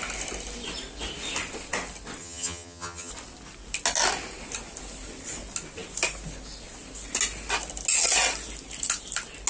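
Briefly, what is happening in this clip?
A steel ladle clinking and scraping against a metal wok as broth is scooped up and poured over a bowl of noodles.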